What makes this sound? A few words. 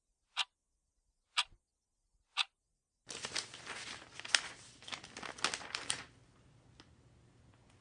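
newspaper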